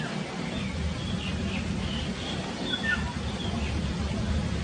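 Outdoor ambience: scattered short bird chirps and calls over a steady low rumble.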